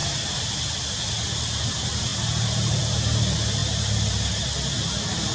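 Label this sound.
ambient noise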